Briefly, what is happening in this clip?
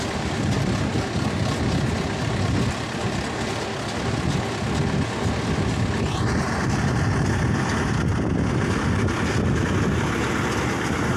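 HMT 5911 tractor's diesel engine running steadily while pulling a heavily loaded grain trolley along a dirt track.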